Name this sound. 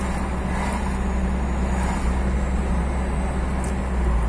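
car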